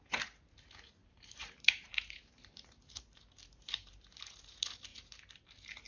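Plastic bag crinkling and sticky slime squelching as a bag of pink slime is squeezed out over foam beads: soft, irregular crackles that stop shortly before the end.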